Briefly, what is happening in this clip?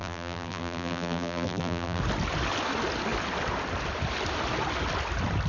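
Wind buffeting the microphone over small lake waves washing onto a gravel shore.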